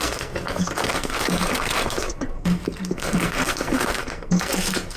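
Plastic food packets crinkling and rustling in irregular bursts as they are handled and packed into a basket.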